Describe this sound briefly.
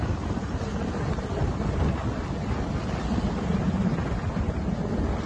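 Hovering helicopter's rotor downwash buffeting the microphone: a loud, rough rushing and rumbling wind noise that swells and eases.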